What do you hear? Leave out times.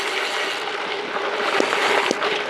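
Gravel bike descending fast on a dirt road.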